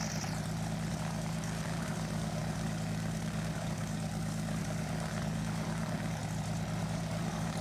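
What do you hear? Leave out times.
Single-engine agricultural airplane's piston engine and propeller idling steadily on the ground.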